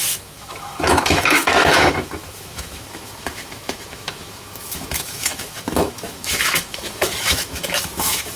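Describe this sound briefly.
Adhesive tape being pulled and torn off a roll.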